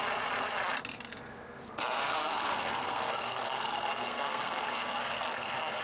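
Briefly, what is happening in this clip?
DeWalt cordless drill running to back the screws out of a boat transducer's mounting bracket on the hull: two long runs of a steady motor whine.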